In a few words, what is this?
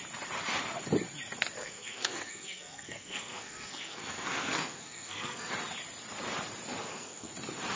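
hut dismantling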